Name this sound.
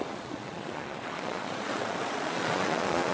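ocean waves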